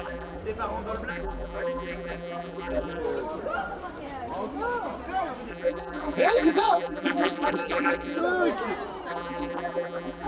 Brussels, Manneken Pis - drukte op straat @ Manneke Pis